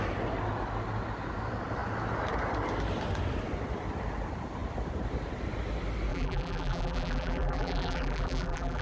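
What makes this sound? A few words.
diesel locomotive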